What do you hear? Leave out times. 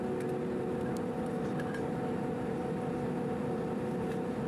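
Steady engine drone and rushing airflow inside the cabin of an Airbus A310 airliner on final approach, with a few constant hum tones running through it.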